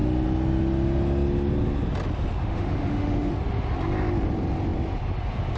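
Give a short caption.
Ural sidecar motorcycle's air-cooled flat-twin engine running on the move, its revs rising and falling repeatedly through the bends, over a steady rush of road and wind noise.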